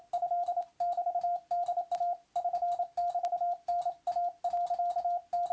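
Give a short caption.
Japanese wabun Morse code sent by hand on a telegraph key, heard as a sidetone beep keyed on and off in a quick run of dots and dashes.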